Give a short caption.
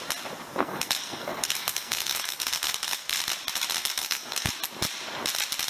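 Rack of Bengal fireworks burning: dense crackling and popping over a steady hiss.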